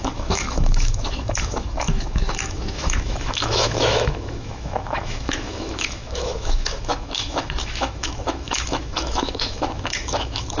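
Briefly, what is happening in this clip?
Close-miked chewing of spicy mutton boti (goat intestine) and khichdi: wet mouth sounds with many short clicks and smacks.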